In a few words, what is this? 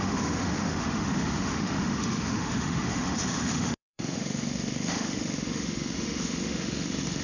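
engine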